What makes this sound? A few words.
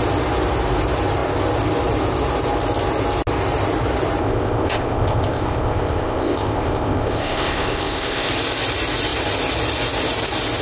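frying food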